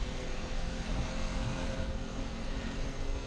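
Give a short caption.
Spec E30 BMW race car's straight-six engine heard from inside the cabin, pulling at high revs with a steadily rising pitch.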